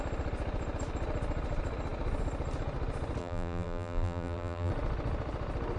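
BMW G310GS motorcycle's single-cylinder engine running at low revs as the bike rolls slowly along a sandy dirt track, with a steady, rapid, even beat.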